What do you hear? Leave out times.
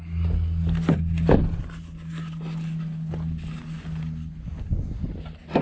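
A series of knocks and clunks as a motorhome's bonnet is released from the cab and lifted open, over a steady low hum.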